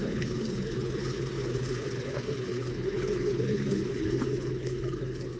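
Engine of a 4x4 pickup truck running steadily at low revs as it crawls slowly over rough, rutted dirt, with a few faint clicks.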